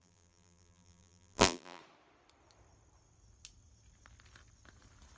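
A single shot from a Glock 17L with a 6-inch barrel firing 9mm +P+ ammunition, about one and a half seconds in, with a short echo dying away after it.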